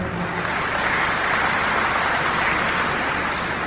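Audience applauding, a steady patter that fades slightly near the end.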